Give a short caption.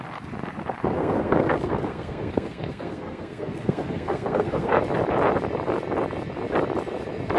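Aprilia Tuono 1000 motorcycle running under way, its loudness surging and easing several times, mixed with wind buffeting on the microphone.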